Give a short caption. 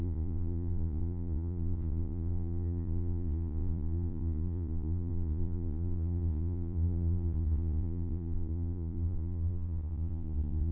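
Cabin noise of a Boeing 737-800 taxiing, heard from inside the cabin: a steady low rumble from the CFM56-7B engines at taxi power and the rolling aircraft, with little change throughout.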